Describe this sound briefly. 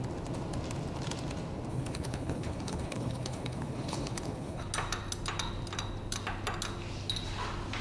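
Laboratory room tone: a steady low hum with scattered faint clicks.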